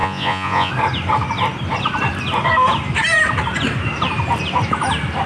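Chickens calling: a steady run of short, falling calls, about three a second, with one louder call about three seconds in.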